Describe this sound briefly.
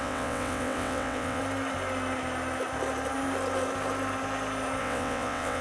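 Hand-held immersion blender running steadily in a tall plastic jug, puréeing a pepper sauce into a smooth cream.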